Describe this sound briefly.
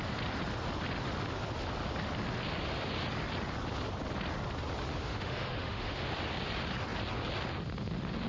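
Wind rushing and buffeting over the microphone of a camera on a moving motorcycle: a steady, loud rumbling roar, heaviest in the low end, with road and engine noise blended in underneath.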